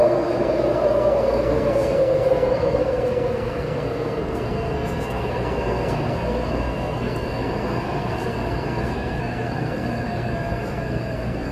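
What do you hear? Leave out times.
Taipei Metro C381 steel-wheel metro train heard from inside the car while running.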